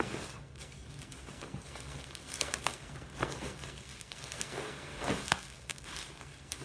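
Bubble wrap crinkling and rustling as a wrapped box is worked out of it by hand, in irregular crackles, the loudest a little after halfway.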